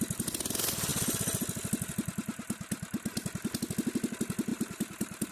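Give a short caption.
Four-stroke engine of a Fat Moto motorized bike idling through a custom heat-wrapped exhaust pipe.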